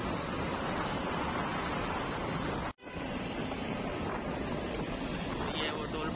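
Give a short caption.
Wind rushing over the microphone of a phone filming from a moving motorbike, mixed with the engine and road and traffic noise.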